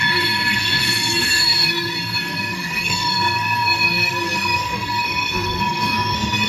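Tank cars of a CSX freight train rolling past, their wheels squealing in several steady high-pitched tones over the low rumble of the train.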